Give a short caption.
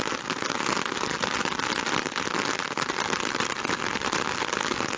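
Thunderstorm rain falling on an umbrella held overhead: a steady hiss of rain with many small, sharp drop impacts close by.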